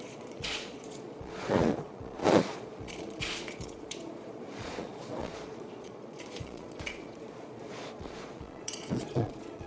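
Small clear plastic cups and crisp candied coconut balls handled on a plate: light clicks, taps and rustles as they are set down and arranged by hand, with a few heavier knocks about two seconds in and again near the end.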